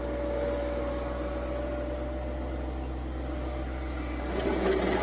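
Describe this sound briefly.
Tractor engine running steadily, with a high tone that comes and goes.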